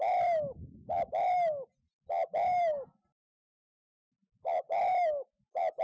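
Spotted dove cooing loudly and close: repeated two-part calls of a short note followed by a longer note that falls at its end, three in a row, then after a pause of about a second and a half, two more.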